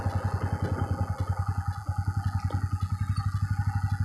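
Bajaj Pulsar NS125's single-cylinder engine idling, with an even, quick beat.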